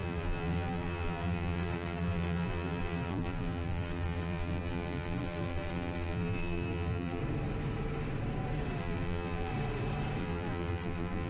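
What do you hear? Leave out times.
Caterpillar 973C track loader's diesel engine running steadily while the machine works, heard from the operator's seat, with a faint high whine coming and going.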